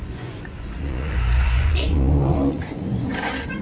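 A passing motor vehicle's low rumble, swelling about a second in and fading toward the end. Brief scraping of a cleaver and hands on meat in a steel basin comes near the end.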